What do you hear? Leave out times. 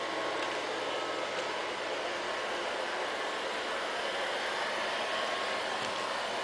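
Liectroux LL-302 robot vacuum cleaner running on a tiled floor: a steady whirring of its suction fan and brushes as it drives about.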